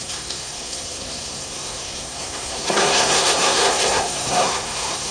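Salmon fillet sizzling in hot oil and butter in a stainless steel frying pan, a steady sizzle that grows louder about two and a half seconds in.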